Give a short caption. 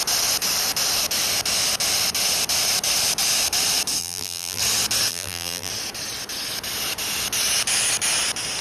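Steady hiss of noise spread evenly from low to high pitches.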